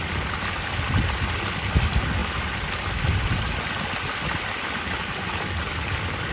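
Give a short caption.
Water falling in sheets from three sheer-descent waterfall spillways and splashing into a swimming pool: a steady splashing hiss.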